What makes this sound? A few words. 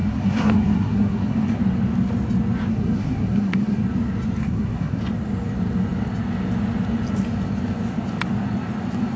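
ship whistle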